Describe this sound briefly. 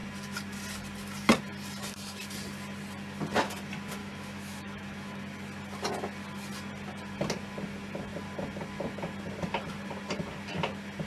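Workshop handling noises.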